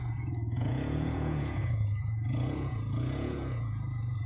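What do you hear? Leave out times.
Quad bike (ATV) engine revving up and easing off several times as it is ridden over dirt.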